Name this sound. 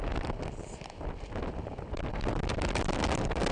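wind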